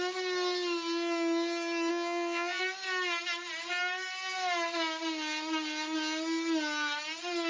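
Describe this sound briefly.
DeWalt oscillating multi-tool with a straight blade cutting through the flooring.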